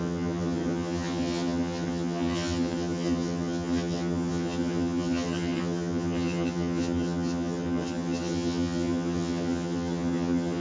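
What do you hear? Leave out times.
Steady drone of tyre, road and engine noise inside the cabin of an Opel Astra coupe driving on a snowy road.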